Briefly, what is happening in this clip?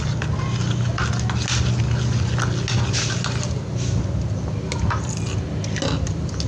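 Activated slime being stirred and pressed by hand in a bowl: sticky squelches with scattered sharp clicks against the bowl, over a steady low hum.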